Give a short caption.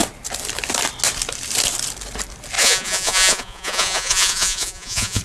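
A sealed Panini Origins football hobby box being unwrapped and opened, and the foil card pack inside crinkling in the hands as it is worked open: a run of irregular crinkles and tearing rustles.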